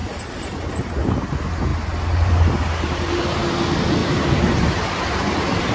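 City street traffic noise, a steady haze of motor vehicles running nearby, with a low engine rumble that swells about one and a half seconds in.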